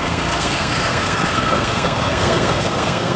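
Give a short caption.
Steady engine noise of motor traffic in the background, with a continuous low rumble and hiss.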